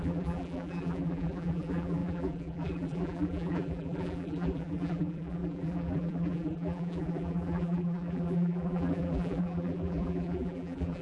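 1904 Brill streetcar heard from inside the car while running along the track: a steady low hum and rumble from the running gear, with the body rattling and scattered clicks of the wheels over rail joints.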